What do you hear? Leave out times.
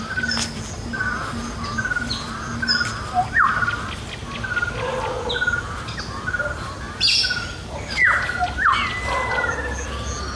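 Wild African grey parrots calling from the trees.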